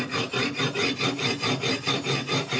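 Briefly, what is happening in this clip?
A whetstone on a guided-rod knife sharpener rasping along the edge of a Chinese chef's knife in rapid, even back-and-forth strokes.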